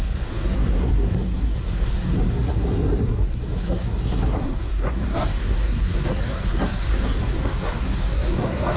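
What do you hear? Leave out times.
Strong wind buffeting the camera's microphone over open sea: a loud, steady low rumble that flickers with the gusts.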